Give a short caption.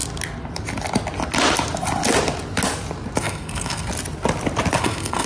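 A cardboard trading-card blaster box being torn open and its foil-wrapped card packs handled: irregular crinkling and tearing.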